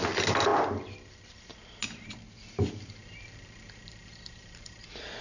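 Screwdriver prying at the seam of a Honda HRT216 lawnmower transmission case: a crackling, scraping rush about a second long at the start, then two sharp clicks a little under a second apart. It is the RTV sealant between the stuck case halves starting to give.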